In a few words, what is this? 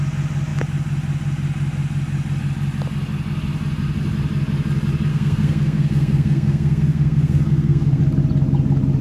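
truck engine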